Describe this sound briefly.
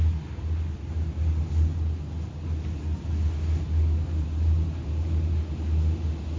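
Low, unevenly pulsing rumble heard from inside a detachable gondola cabin as it rolls through the terminal station, its carriage driven along the station's rows of tyres.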